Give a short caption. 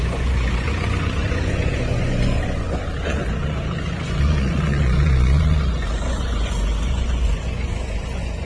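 Engine of a cab-over light truck running at low speed as it manoeuvres.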